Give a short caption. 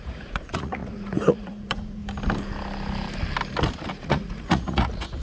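Scattered clicks and knocks of fishing tackle being handled aboard a small boat.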